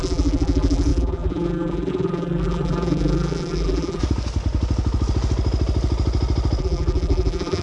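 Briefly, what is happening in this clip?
Off-road dirt bike engine running under load on a rough trail, its revs rising and falling continually with the throttle. A few short knocks come from the bike over rough ground.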